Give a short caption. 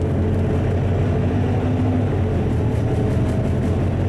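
LiAZ-4292.60 city bus heard from inside the cabin while driving slowly: its diesel engine and drivetrain run as a steady low rumble.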